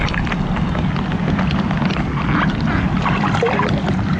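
Water splashing and dripping as a bass is released by hand over the side of a boat, with light rain pattering on the water and boat and a steady low rumble underneath.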